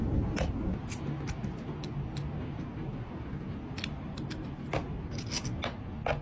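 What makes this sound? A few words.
miniature pieces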